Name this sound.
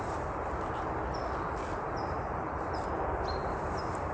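bird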